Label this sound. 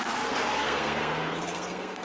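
van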